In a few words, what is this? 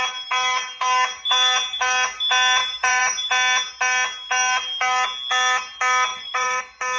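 fire alarm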